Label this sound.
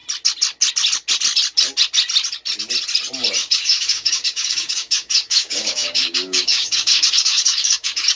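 Java finch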